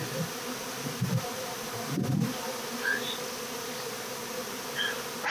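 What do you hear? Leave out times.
Honeybees buzzing around an open hive, a steady hum.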